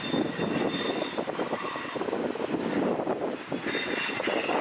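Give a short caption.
Double-stack intermodal freight cars rolling past with a steady rumble and rapid clatter of steel wheels on the rails.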